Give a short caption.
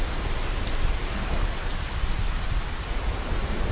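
Steady rain falling, with a deep rumble underneath and scattered drop ticks.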